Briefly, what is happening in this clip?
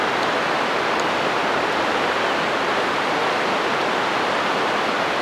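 Steady rush of flowing water, an even hiss that doesn't change.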